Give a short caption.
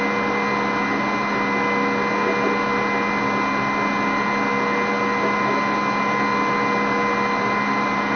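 Glowforge laser cutter running through a cut: a steady hum of its fans, with a tone near 500 Hz that comes and goes as the laser head moves.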